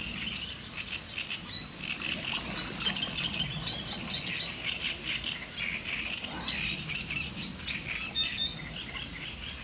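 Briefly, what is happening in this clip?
Small birds chirping and calling continuously, many short high chirps overlapping in a steady chorus.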